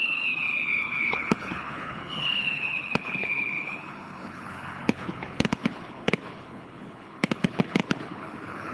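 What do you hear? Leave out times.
Aerial fireworks display.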